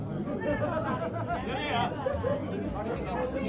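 Overlapping chatter of many voices in a large hall, several people talking at once with no one voice standing out.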